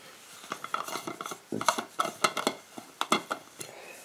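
Lid of a Thermos 24 oz stainless steel vacuum food jar being unscrewed and lifted off: an irregular run of metal clinks and scrapes, some with a brief ring.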